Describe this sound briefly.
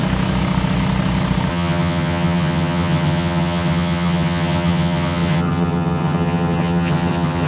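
The engine driving a large water pump runs steadily with an even, rapid firing beat, and water rushes out of the pump's outlet.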